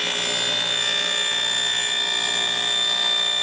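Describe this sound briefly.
Table saw switched on and running, its blade cutting through the sheet base of a new miter sled with a steady, loud whine.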